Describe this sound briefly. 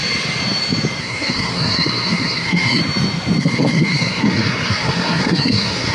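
McDonnell Douglas F-15's twin Pratt & Whitney F100 turbofans on landing approach.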